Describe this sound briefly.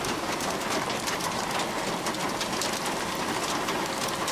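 Heavy rain mixed with pea-size hail falling on a lawn: a steady dense hiss peppered with many tiny sharp impacts.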